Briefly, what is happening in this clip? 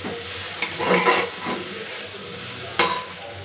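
A long steel spoon stirring and scraping chana chole in an open aluminium pressure cooker, the metal spoon grating and knocking against the pot walls in uneven strokes over a steady sizzle of the food frying on the flame.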